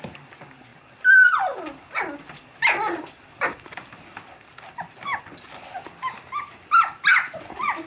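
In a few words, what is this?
puppy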